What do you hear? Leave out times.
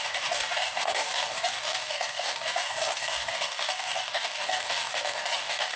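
Choken-Bako dog coin bank running its eating routine: the plastic dog dips its head into the bowl to swallow a coin, with a continuous crunchy, rattling chewing noise that starts suddenly and keeps going.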